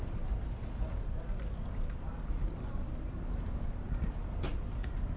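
Steady low rumble of wind and motor noise on a moving boat. A few sharp knocks come about two-thirds of the way in.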